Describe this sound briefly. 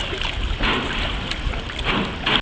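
A heavy low rumble of wind buffeting the microphone.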